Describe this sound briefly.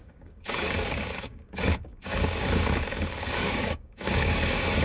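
Cordless ratchet running in four short bursts, one very brief, as it turns a fastener up under a truck's dashboard. Small clicks and knocks of hand work come before them.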